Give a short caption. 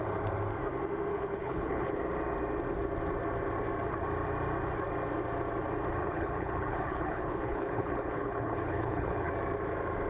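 Suzuki V-Strom DL1000's V-twin engine running steadily under way, heard over the bike-mounted microphone along with wind and road noise; the engine note rises and falls a little with the throttle.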